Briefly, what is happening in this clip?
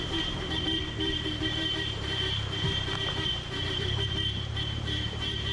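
Off-road vehicle engine and road noise.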